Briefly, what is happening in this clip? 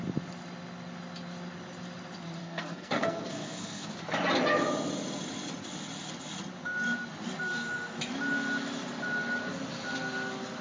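Komatsu wheel loader's diesel engine running and changing pitch as it works, with several loud metal clanks as its direct-mount attachment engages and lifts a steel skip.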